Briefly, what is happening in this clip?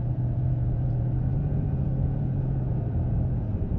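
Minivan driving on a winding road, heard from inside the cabin: a steady low rumble of engine and tyre noise.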